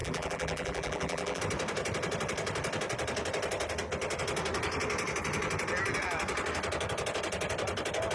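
Roller coaster climbing its lift hill: a rapid, even clatter of the chain lift and anti-rollback ratchet.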